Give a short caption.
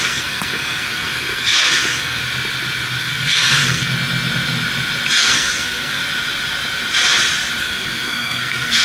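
Sound decoder of a Trix 22960 BR 96 Mallet HO model steam locomotive playing slow steam chuffs through its small speaker.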